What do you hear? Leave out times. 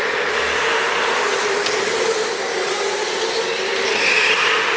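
Several go-kart engines running as the karts lap an indoor track.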